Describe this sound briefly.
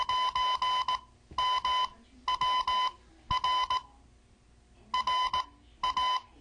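Morse code from a Raspberry Pi AutoFox, a Raspberry Pi used as a ham-band FM fox-hunt transmitter: a tone of about 1 kHz keyed on and off in short and long beeps in uneven groups.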